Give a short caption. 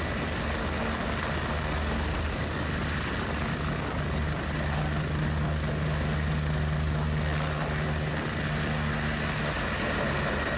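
Medical helicopter settling onto a helipad with its rotors turning: a steady low rotor beat under a high turbine whine.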